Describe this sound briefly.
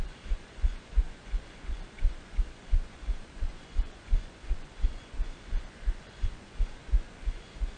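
A runner's footfalls.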